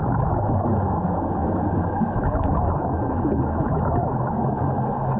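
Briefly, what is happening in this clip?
Muffled underwater sound heard through a camera's waterproof housing: a steady low rush of water with faint clicks.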